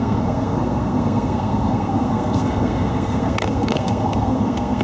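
Steady low drone of a motor running, with a few faint clicks about three and a half to four seconds in.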